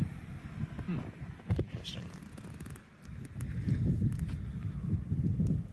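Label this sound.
car, wind noise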